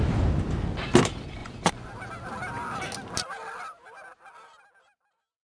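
Two short steady honks, then about a second in two sharp knocks half a second apart over a low rumbling noise.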